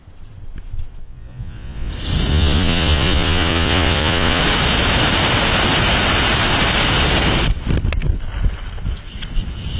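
Wind rushing loudly over the microphone during a BASE jumper's free fall. It builds about two seconds in and cuts off abruptly near the end, followed by a few sharp clicks and quieter wind.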